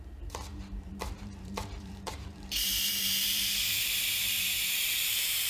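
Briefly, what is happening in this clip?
A few light clicks and knocks.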